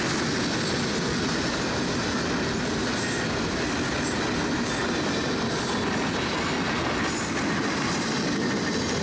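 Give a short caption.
Freight train cars rolling past close by: a steady rumble and rattle of steel wheels on the rails.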